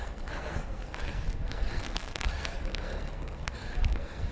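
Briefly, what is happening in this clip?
Wind buffeting the handheld camera's microphone in a steady low rumble while the person holding it walks on a wet path, with footsteps and a few scattered clicks.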